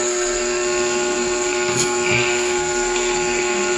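A steady electrical hum at one pitch with its overtones, and a faint click about two seconds in.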